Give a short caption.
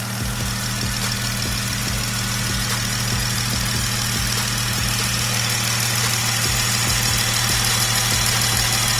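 Jeep Wrangler JK's 3.6-litre V6 idling steadily, just refilled with six quarts of fresh oil after an oil change.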